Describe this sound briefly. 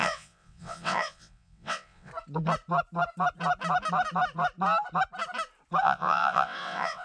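Canada goose honks and clucks.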